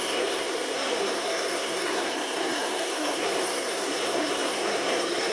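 Kirby G4 upright vacuum's motor running at full speed with a steady high whine, then starting to wind down near the end as it is switched off.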